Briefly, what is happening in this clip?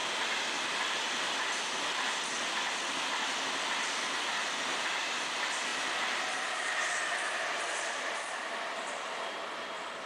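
Passenger train moving out along the station tracks: a steady rumble and clatter of wheels on the rails.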